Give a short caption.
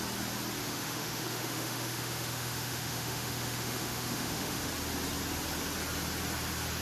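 PDQ LaserWash M5 touchless car wash spraying water from its overhead gantry arm onto a car: a loud, steady hiss of spray over a steady low machine hum.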